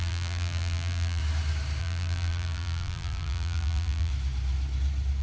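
A 1988 Mustang GT's 302 cu in (5.0 L) small-block Ford V8 idling. It has a Trick Flow cam, long-tube headers and Mac Pro dump mufflers, and its deep exhaust note pulses slightly in loudness.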